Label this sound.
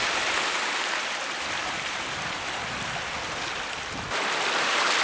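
waves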